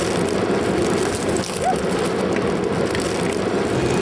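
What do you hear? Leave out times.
Motorcycle engine running in city traffic.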